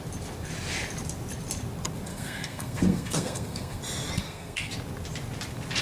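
Paper handled and rustled, with scattered small clicks, over a steady low hum. About two and a half seconds in comes a short soft thump as a bag is set down on the floor, and there are two sharp clicks a little later.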